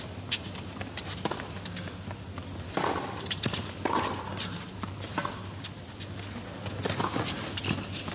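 Tennis rally: sharp pops of racket strings striking the ball and the ball bouncing on the court, with fainter ticks in between. The two loudest hits come about two and a half and three and a half seconds in, a little over a second apart.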